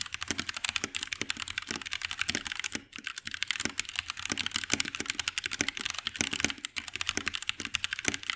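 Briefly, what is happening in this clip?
Fast, continuous typing on a Blitzwolf BW-KB1 60% mechanical keyboard with red linear switches.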